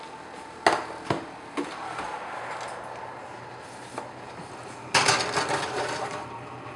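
Metal loaf pans set down and slid across a wire oven rack, a clattering rattle about halfway through that is the loudest sound. It follows a few sharp clicks and clunks near the start as the wall oven door is opened, with a steady hum throughout.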